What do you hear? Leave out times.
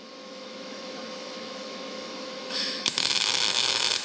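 MIG welder arc sizzling as steel gussets are welded onto frame tubing: two short welds.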